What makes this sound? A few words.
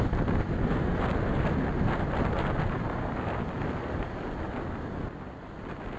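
wind and waves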